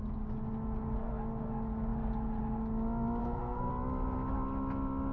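Hyundai Ioniq 5 N at track speed, heard from inside the cabin: a steady humming drive tone with overtones over tyre and road rumble. The tone starts rising in pitch about halfway through as the car accelerates out of a corner.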